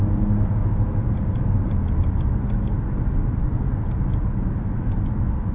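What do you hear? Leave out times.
Cabin sound of a 2022 Infiniti QX55 driving on the road: the 2.0-litre variable-compression turbo four-cylinder hums steadily over tyre and road noise at about 55 mph.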